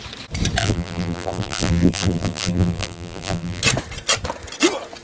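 Shovel blades scraping and chopping into dirt and roots along a concrete curb: an irregular run of gritty scrapes and knocks.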